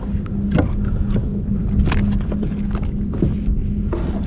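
Steady low rumble of wind and water around a kayak on the ocean, with a faint steady hum and a few sharp knocks and clicks.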